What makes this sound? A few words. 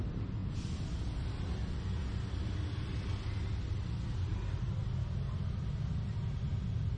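traffic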